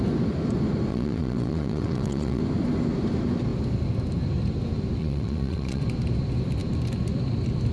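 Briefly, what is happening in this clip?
Airliner cabin noise during the night approach: the steady low rumble of the engines and rushing air, heard from a window seat, with a faint high whine.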